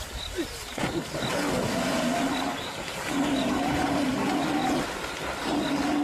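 An animal growling in three or four drawn-out calls, each about a second long, after a single sharp knock about half a second in.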